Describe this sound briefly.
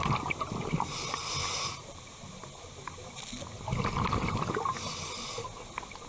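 Scuba diver breathing through a regulator underwater.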